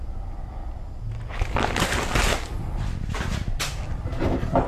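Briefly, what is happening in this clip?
Handling noises.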